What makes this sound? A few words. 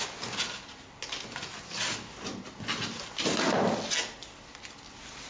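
packaging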